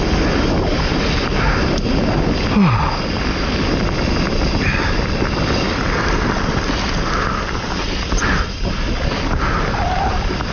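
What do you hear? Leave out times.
Wind buffeting the camera microphone over the rumble of a Commencal Meta HT hardtail mountain bike riding fast down a dirt trail, with scattered short rattles from the bike.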